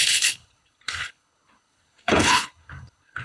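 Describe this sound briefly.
A string of short clattering and rustling handling noises as the cables, multimeter and plastic back casing of an opened LCD monitor are moved by hand, about half a dozen knocks.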